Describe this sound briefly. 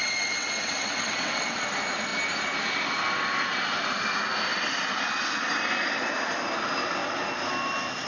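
Gloster Meteor T.7 jet trainer taxiing, its twin Rolls-Royce Derwent turbojets running at low power. A steady high-pitched jet whine of several tones sits over the exhaust roar, and one of the tones climbs slowly in pitch.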